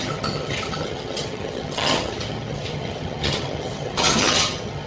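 Kitchen handling noises: a sharp knock about one and a half seconds in, then a louder, brief clatter about four seconds in.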